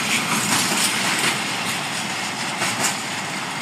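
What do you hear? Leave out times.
Freight train wagons rolling past, steel wheels clattering over the rail joints in a continuous rumble.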